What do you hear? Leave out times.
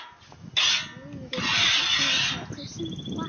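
Metal scraper scraping the steel cooktop of a Blackstone flat-top griddle, cleaning off cooked-on residue after cooking.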